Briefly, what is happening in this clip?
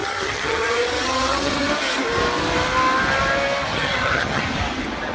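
Historic Formula 1 car's Cosworth 3.0-litre V8 accelerating out of a corner, its note rising steadily.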